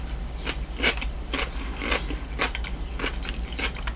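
Chewing a mouthful of raw cucumber: soft, wet crunches repeating about twice a second.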